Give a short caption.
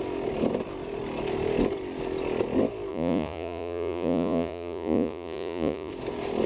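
Dirt bike engine being ridden hard, revving up and down continually, with clattering and scraping over rough ground.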